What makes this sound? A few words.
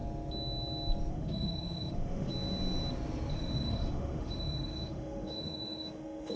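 incubator alarm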